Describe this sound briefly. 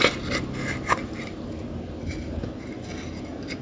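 Metal spoon scraping and clicking against a bowl as it stirs and scoops thick wet clay paste, in irregular sharp clicks and short scrapes.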